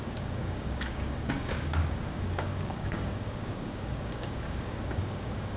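Irregular clicks of a computer mouse and keyboard, a dozen or so, bunched in the first half, over a faint low steady hum.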